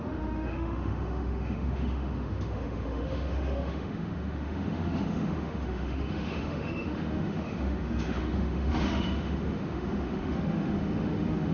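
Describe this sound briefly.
Cabin noise of a BMC Belde city bus on the move: its Cummins ISBe 6.7 diesel and ZF Ecomat 6HP504C automatic gearbox running.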